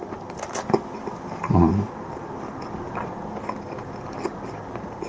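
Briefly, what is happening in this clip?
A person quietly chewing canned mackerel.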